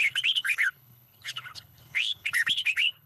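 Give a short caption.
Red-whiskered bulbul singing.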